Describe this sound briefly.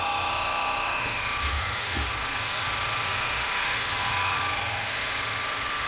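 Electric hair clipper running steadily with a constant motor buzz while cutting hair.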